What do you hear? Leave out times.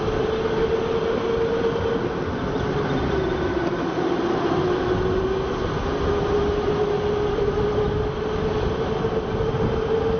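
Electric go-kart motor whining, rising in pitch as the kart pulls away and gathers speed.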